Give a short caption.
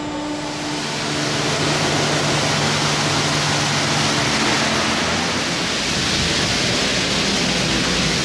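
High-pressure water spray from an automatic robotic truck-washing system striking a garbage truck.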